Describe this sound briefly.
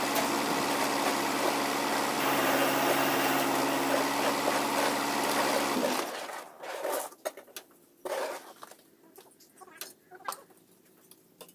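Truck engine idling steadily.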